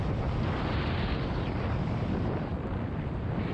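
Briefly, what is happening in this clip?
Wind rushing over the camera microphone of a downhill mountain bike at race speed, together with the steady rattle and clatter of the bike's tyres and frame over rocks and dirt, with many small knocks throughout.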